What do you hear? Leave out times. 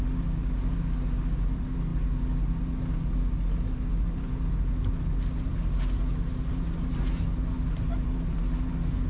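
Motorboat engine running steadily, a constant low drone with no change in speed.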